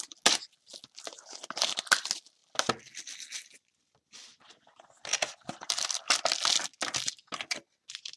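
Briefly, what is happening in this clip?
Wrapping being torn and crinkled off a sealed cardboard box of football trading cards as the box is pulled open.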